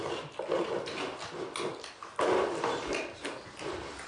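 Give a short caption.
Young tiger and white lion cubs growling over meat while feeding.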